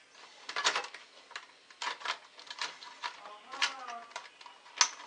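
Sharp clicks and light knocks of plastic and metal parts being handled inside an opened Asus laptop: a screwdriver at work and the DVD drive slid out of its bay.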